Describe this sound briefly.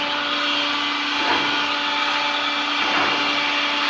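Montorfano GE14 CNC wire bending machine running through its bending cycle.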